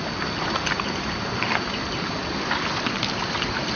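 Stream water rushing steadily, with small splashes every second or so.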